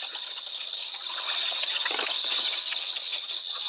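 Water sloshing and lapping around a small river boat, with a sharp knock a little over two seconds in, under a steady high-pitched whine.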